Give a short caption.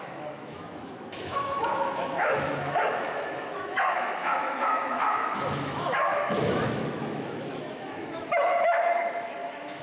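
A dog barking over and over, nearly without a break, with a person's voice mixed in.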